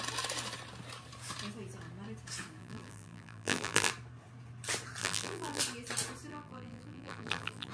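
A voice narrating a story in the background over a steady low hum, with a few sharp knocks and clicks; the loudest two come close together about three and a half seconds in.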